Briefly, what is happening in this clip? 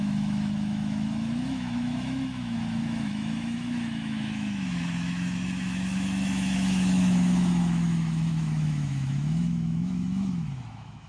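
1988 Chevy squarebody pickup with a swapped 6.6 L LB7 Duramax V8 turbo-diesel doing a burnout: the engine is held at high revs with the rear tyres spinning and smoking.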